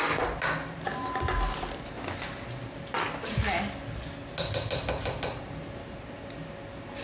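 Spoon clinking and scraping against a pot and pan as macaroni and cheese is stirred and moved: a run of separate clinks and scrapes, with a quick cluster about four and a half seconds in.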